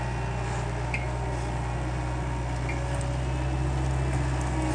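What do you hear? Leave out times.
Skid steer loader's engine running steadily as the machine works brush with a grapple root rake, a constant low hum with a few faint clicks over it.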